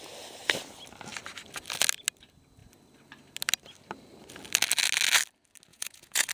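Handling noise on a handheld camera's microphone as it is moved about: irregular rustling, scraping and clicking. A louder rustle comes about four and a half seconds in, and crackling comes near the end.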